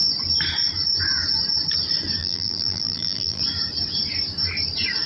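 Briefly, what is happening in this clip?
Small birds chirping repeatedly over a steady, rapidly pulsing high-pitched insect trill.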